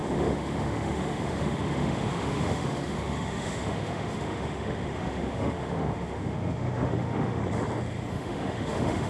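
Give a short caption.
Steady engine rumble and road noise from a vehicle driving, with wind buffeting the microphone.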